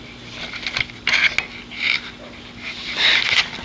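A nine-week-old Newfoundland–Great Pyrenees–Border Collie mix puppy sniffing and breathing close to the microphone in short, irregular bursts after a quiet first second. A couple of sharp clicks come with them.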